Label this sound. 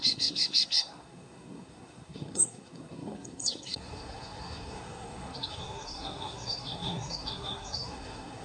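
woodpecker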